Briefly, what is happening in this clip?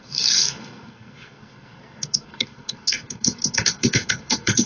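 Typing on a computer keyboard: a few short rustles.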